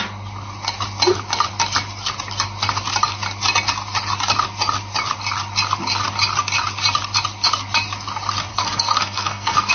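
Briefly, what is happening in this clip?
Wire whisk beating roasted flour into water in a glass bowl, a rapid run of clicks and scrapes as the wires strike the glass, mixing it smooth so no lumps form.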